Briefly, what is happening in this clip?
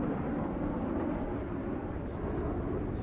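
Jet engine noise from US Navy Blue Angels F/A-18 Super Hornets in an air show display, loud and rising and falling as they pass.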